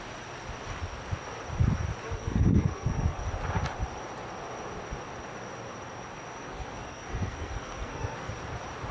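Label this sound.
microphone buffeting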